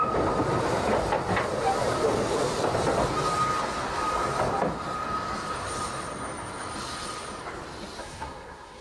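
Narrow-gauge railway carriages rolling past and away, wheels clicking over the rail joints with a steady high flange squeal. The sound fades steadily and then cuts off near the end.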